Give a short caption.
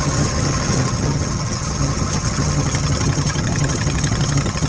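A 1937 Matchless Model X's side-valve V-twin engine running steadily, with no break or change in pace.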